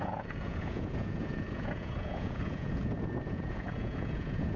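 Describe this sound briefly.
Outboard motor on a small fibre fishing boat running steadily under way, a low rumble with a thin steady whine above it, mixed with wind and water rushing past.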